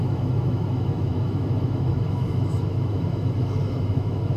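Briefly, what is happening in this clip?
Small liquid-circulation pump running steadily in a bucket of water, with a low hum.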